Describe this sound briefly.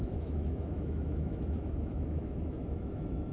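A London bus in motion, heard from on board: a steady low rumble of engine and road noise that holds even throughout.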